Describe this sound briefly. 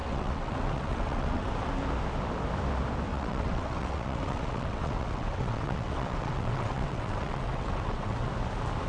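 Steady city street traffic noise, tyres hissing on a wet road in the rain.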